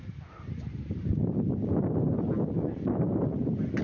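Wind buffeting a phone microphone outdoors: an uneven low rumble that gets louder about a second in.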